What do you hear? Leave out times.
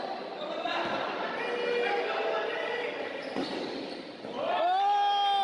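Basketball bouncing on an indoor court during live play, with players and spectators shouting and calling out throughout, echoing in a large hall.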